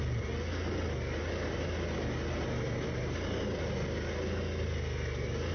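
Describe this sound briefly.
Side-by-side UTV engine running steadily while driving over a dirt trail.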